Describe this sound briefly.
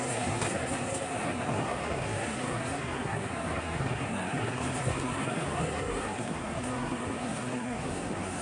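Cabin noise aboard a Scania K320UB city bus under way: a steady drone from the rear-mounted engine and driveline with road noise, and light rattles from the interior fittings.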